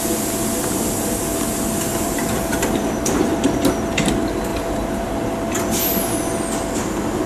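Tyne and Wear Metro Metrocar standing at a platform, its equipment giving a steady hum with a thin steady whine. A run of sharp clicks and knocks comes in the middle as the sliding doors close, and a brief high falling whistle follows.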